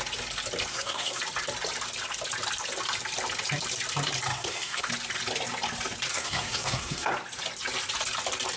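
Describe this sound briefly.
Water running steadily from a wall tap into a plastic bucket, with splashing as a dog is scooped over and washed with a mug.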